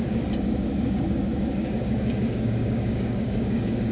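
Turbocharged Chevrolet Silverado's engine and dual side-exit exhaust heard from inside the cab, running steadily at low speed with a low drone that grows a little stronger about two and a half seconds in.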